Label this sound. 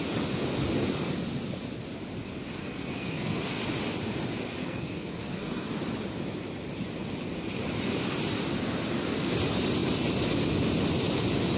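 surf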